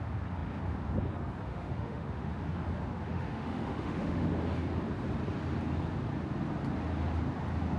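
Steady low rumble of city street traffic, with one brief knock about a second in.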